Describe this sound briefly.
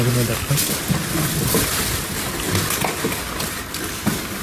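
Plov being scooped and stirred in a large kazan: a steady sizzling hiss with scattered clicks and scrapes of the ladle and foil containers.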